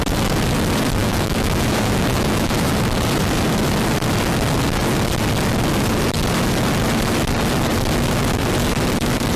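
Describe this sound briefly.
Loud wind rush buffeting the microphone at highway speed on a Yamaha R3, with the bike's parallel-twin engine droning steadily underneath.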